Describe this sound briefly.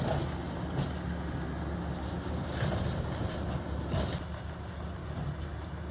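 Heavy diesel earthmoving machinery running.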